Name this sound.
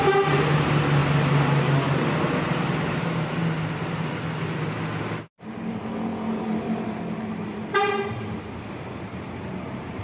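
bus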